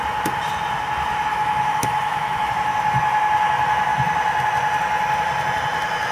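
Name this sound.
model railroad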